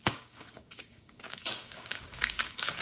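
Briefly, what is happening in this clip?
Slime and soft clay squeezed from plastic piping bags and stretched and kneaded by hand, in spells of dense sticky crackling and crinkling.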